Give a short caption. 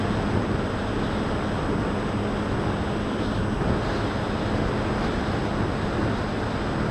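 Wind rushing over the on-board camera's microphone on a Bixler 2 foam RC plane in flight, under the steady hum of its brushless motor and 8x5 propeller.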